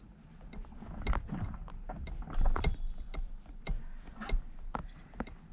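Water lapping against a paddleboard, with a low rumble and many sharp clicks and knocks of the board and the gear on it, busiest in the first half.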